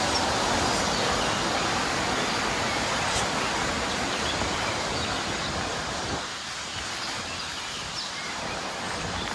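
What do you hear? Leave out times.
Steady rushing of water at a pond's dam outlet, fading away as the walker moves off along the path, with a few faint bird chirps.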